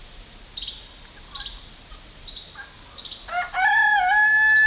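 A rooster crows once, starting about three and a half seconds in: one long call that rises, then holds steady. Before it, insects chirp faintly.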